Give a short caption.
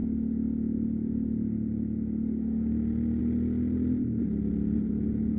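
Yamaha Ténéré 700's parallel-twin engine with its stock exhaust, running under way: the engine note climbs with throttle and drops suddenly at several gear changes, and falls off on the overrun later on.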